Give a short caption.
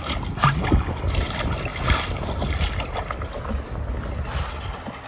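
Water splashing and sloshing as a capsized Rebel Ilaga sea kayak is rolled back upright with the paddle.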